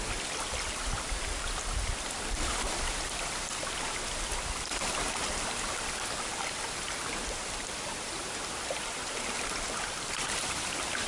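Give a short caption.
River water flowing and lapping softly.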